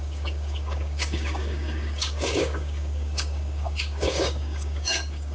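Close-miked eating sounds: spoonfuls of soup sipped and food chewed, with a handful of short wet mouth noises, over a steady low hum.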